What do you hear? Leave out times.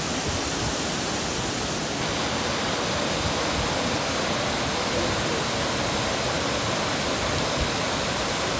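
Steady hiss and rush of a small waterfall pouring into a pool, a constant wash of falling water.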